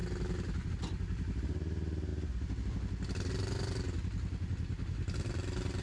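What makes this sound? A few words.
UTV engine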